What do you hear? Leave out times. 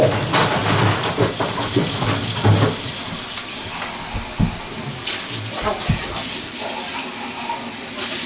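Kitchen tap running into a sink as dishes are washed by hand.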